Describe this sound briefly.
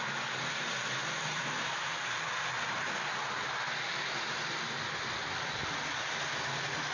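Model railway diesel multiple unit running on the layout track: a steady whir of its small electric motor and wheels rolling on the rails.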